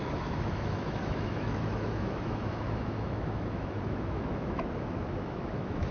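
Steady rush of wind and road noise picked up by an action camera mounted on a moving bicycle, with motor traffic running alongside. A single sharp click about four and a half seconds in.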